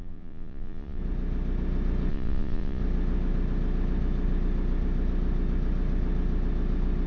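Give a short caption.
Diesel engine of a JCB 3CX backhoe loader running.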